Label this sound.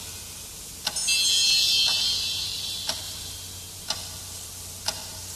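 ticking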